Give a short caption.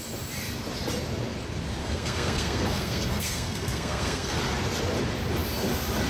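Coal train hopper cars rolling past at close range: steel wheels clattering on the rail with a steady heavy rumble.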